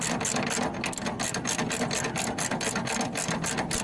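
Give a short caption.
Hand ratchet wrench clicking in quick runs as a fastener is turned, with short pauses between strokes.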